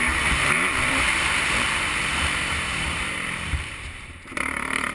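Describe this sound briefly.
Dirt bike engine heard from on board, its pitch falling and rising with the throttle under a hiss of wind and track noise.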